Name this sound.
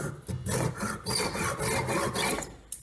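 hand saw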